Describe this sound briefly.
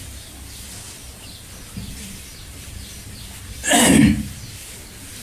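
A whiteboard being wiped clean, faint rubbing over a low hum.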